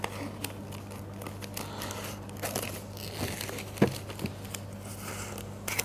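Scissors snipping through cellophane wrap, with faint crinkling of the film as it is handled and scattered small clicks, the clearest about three and a half seconds in. A low steady hum runs underneath.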